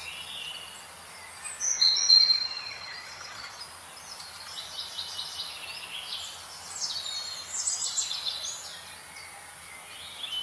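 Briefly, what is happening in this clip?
Forest birds calling with varied chirps and whistles, over a steady high insect-like hiss and a faint low hum.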